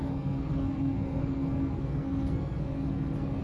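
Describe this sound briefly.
Yui Rail monorail train running, heard inside the car: a steady low rumble with a steady motor hum.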